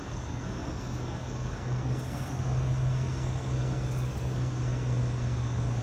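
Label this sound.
motor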